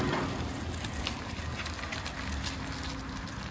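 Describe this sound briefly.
Steady low outdoor rumble, like wind on the microphone and distant traffic, with a few short knocks and scuffs.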